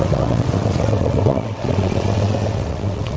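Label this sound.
car engine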